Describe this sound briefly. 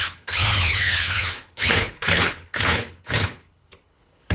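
Power drill driving screws into a countertop's edge.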